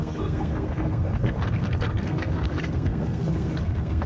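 Speedboat engine running steadily at speed, with the rush of water past the hull.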